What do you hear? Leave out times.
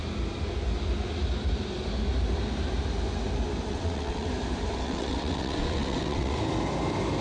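Alstom metro train heard from inside the passenger car as it pulls away.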